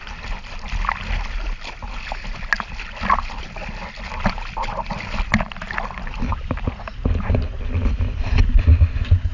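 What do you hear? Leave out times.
Seawater splashing and sloshing around a camera at the surface, with sharp irregular splashes among small waves.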